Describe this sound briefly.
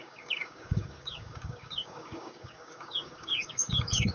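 Common merganser ducklings peeping softly, a dense chatter of short, high, falling chirps from the huddled brood, with a few faint low thumps.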